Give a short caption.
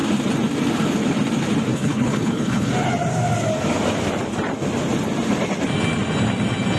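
Passenger train passing at speed on the adjacent track, a steady loud rumble of wheels and coaches.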